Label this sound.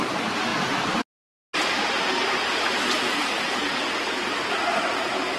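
water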